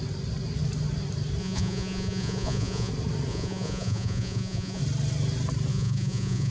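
Steady low rumble of a motor vehicle engine running nearby, growing a little louder toward the end, with a faint steady high hiss above it.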